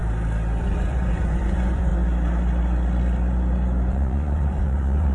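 Car engine idling steadily, heard from inside the cabin as an even low hum.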